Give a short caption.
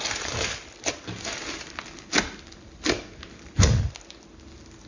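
A large mass of slime mixed with foam beads being kneaded, pressed and stretched by hand: irregular crackling, squelching and snapping bursts.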